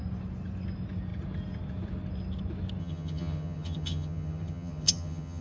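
A steady low hum with a few light plastic clicks, and one sharper click about five seconds in, as a car's dashboard headlight range controller switch and its wiring connector are handled.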